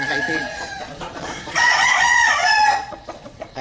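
A game rooster crowing once, loud, about two seconds in and lasting about a second, with other fowl calling more faintly before it.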